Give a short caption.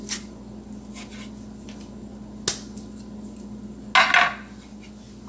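Knife and avocado knocking against a cutting board as the avocado is split and its pit removed.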